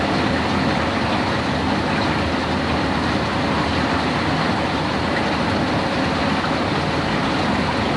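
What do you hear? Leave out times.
Flash flood bore arriving in a dry sandy channel.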